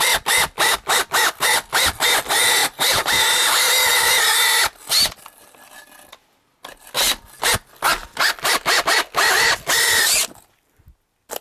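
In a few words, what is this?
drill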